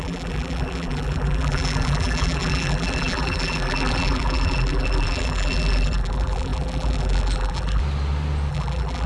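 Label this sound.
traffic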